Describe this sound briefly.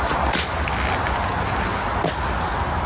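Aggressive inline skate wheels rolling over concrete.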